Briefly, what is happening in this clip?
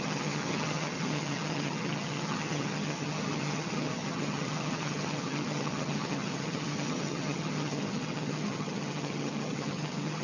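Light helicopter's engine and rotor running steadily in flight, heard inside the cabin: a loud, unchanging drone with a constant low hum under a wide rushing noise.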